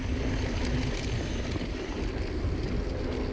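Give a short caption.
Mountain bike running fast down a dry dirt trail: wind buffeting the camera microphone and knobby tyres rolling over hardpack, with a steady hum and occasional knocks from the bike.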